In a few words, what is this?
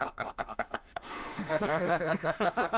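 laughter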